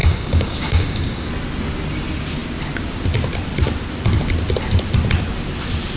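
Typing on a computer keyboard: a few keystrokes in the first second, a pause, then a quicker run of keystrokes from about three seconds in.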